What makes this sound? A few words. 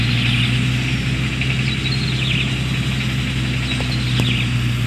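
engine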